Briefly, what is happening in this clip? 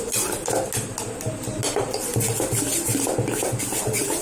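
A steel spoon stirs thick appam batter in a stainless steel bowl, clinking and scraping against the metal with irregular strokes, while cooked rice porridge is mixed into the ground rice-and-coconut batter.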